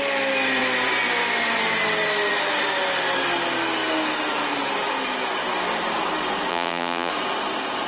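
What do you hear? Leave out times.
Benchtop thickness planer switched on, its motor whining up to speed.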